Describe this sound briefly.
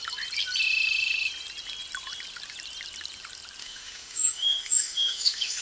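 Songbirds singing.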